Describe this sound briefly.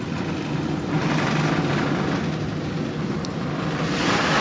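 Steady low drone of a ship's engine, heard from inside the bridge. Surges of rushing, splashing water come as heavy seas break over the bow and spray hits the windows.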